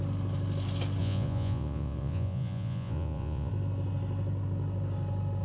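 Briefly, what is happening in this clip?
JCB 3DX backhoe loader's diesel engine running steadily under hydraulic load as it digs and swings.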